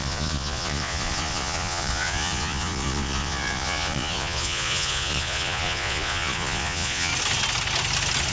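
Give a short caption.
Three-cylinder diesel tractor engines running with a steady low rumble: a Mahindra 275 DI XP hauling a loaded trailer.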